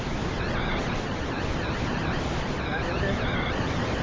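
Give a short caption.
Whitewater rapid rushing: a loud, steady roar of water pouring over a drop.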